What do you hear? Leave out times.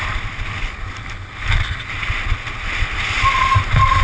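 Wind rumble on an action camera's microphone as a downhill mountain bike runs down a dirt trail, with irregular knocks and rattles from the bike over the bumps.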